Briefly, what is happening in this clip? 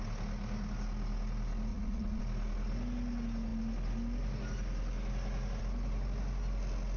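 Ursus 1014 tractor's turbo diesel engine running steadily, heard loud and close from the driver's seat.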